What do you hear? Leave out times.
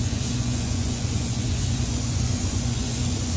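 Paint spray gun hissing as a truck's wheel tub is sprayed, the hiss stopping briefly each time the trigger is let off.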